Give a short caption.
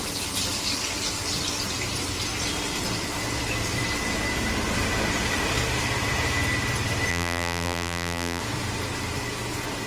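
Butter sizzling in hot mustard oil in a pan.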